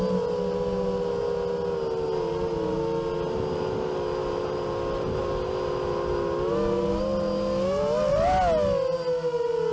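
Multirotor drone's electric motors and propellers whining steadily, heard close up from its onboard camera, several tones wavering together. About eight and a half seconds in the pitch climbs sharply, then drops back within about a second.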